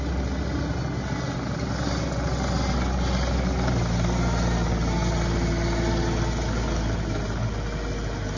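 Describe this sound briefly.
Caterpillar 259D compact track loader's diesel engine running as the machine drives over gravel.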